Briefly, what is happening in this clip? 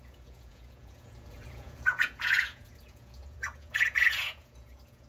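Caged coturnix quail calling.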